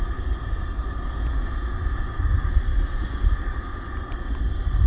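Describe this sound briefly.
Propane camp stove burner running under a pot of water at a hard boil: a loud, steady low rumble.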